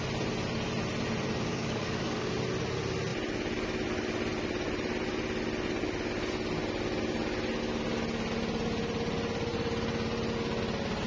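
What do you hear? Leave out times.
Motor-driven pressure sprayer running steadily while disinfectant is sprayed through the hose wand, a constant drone with hiss and no change in pace.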